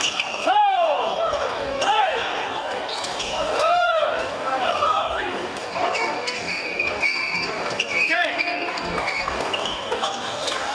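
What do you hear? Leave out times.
Doubles badminton rallies on a wooden gym court: racket hits on the shuttlecock and short, sharp shoe squeaks as players move, over voices in the hall.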